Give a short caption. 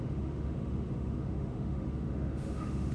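Passenger train running, heard from inside the carriage: a steady low rumble with a whine of several tones.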